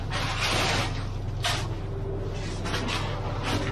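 A ready-mix concrete truck runs steadily while wet concrete comes down its chute. There is a single sharp knock about one and a half seconds in.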